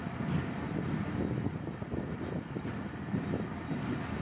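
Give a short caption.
Passenger train coaches rolling steadily along the track, heard from a coach window.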